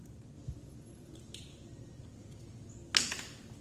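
Handling noise from slime being stirred in small plastic tubs, with a short scrape-like hiss, then one sharp click or snap about three seconds in, the loudest sound.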